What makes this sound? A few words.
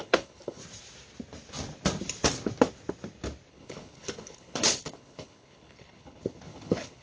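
ammo tin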